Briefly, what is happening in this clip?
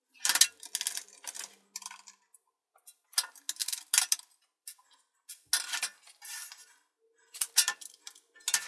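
A small screwdriver turning out the tiny screws on the plastic underside of a Lenovo ThinkPad X230T laptop, in irregular runs of scratchy clicks. Small metal clinks come as the loose screws are picked out and set down.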